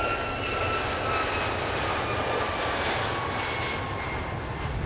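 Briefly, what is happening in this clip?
Jet airliner engines running with a deep rumble and a thin whine.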